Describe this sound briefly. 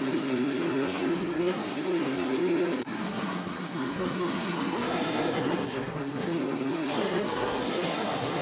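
Dinghy outboard motor running at speed, with wind on the microphone and water rushing past the hull.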